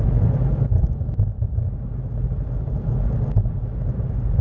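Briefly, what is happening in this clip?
Steady, loud wind rumble buffeting the microphone of a camera riding on a bicycle descending a paved road at speed, mixed with the hiss of the tyres on asphalt.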